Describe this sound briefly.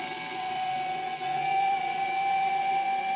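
Small electric motor spinning up with a rising whine.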